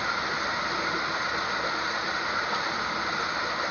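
Steady rushing background noise at an even level, with no distinct knocks or clicks.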